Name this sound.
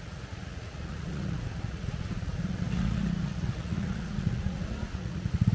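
motorcycle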